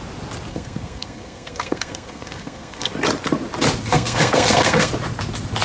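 Fingers picking and scratching at packing tape on a cardboard shipping box: a few faint clicks at first, then busier scratching and scraping from about three seconds in.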